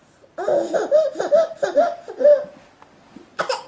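A toddler laughing on the floor after tumbling head-first off a couch: a string of high-pitched laughs lasting about two seconds, then one short squeal near the end.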